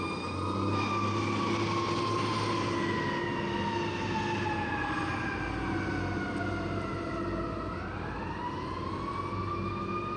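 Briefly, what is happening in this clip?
Fire engine pulling out, its engine revving.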